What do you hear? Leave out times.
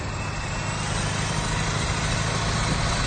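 A 7.3L Powerstroke diesel pickup accelerating on the road, heard from inside the cab.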